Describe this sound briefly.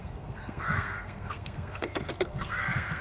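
Crows cawing over and over.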